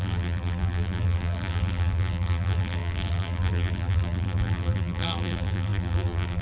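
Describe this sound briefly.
Vehicle engines idling at a drag strip's staging area, a steady low rumble, with people talking over it.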